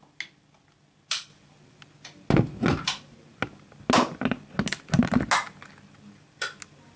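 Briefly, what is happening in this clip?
Scattered clicks, knocks and thuds of a camera tripod and video camera being carried and set up, with a few footsteps, over a faint low hum.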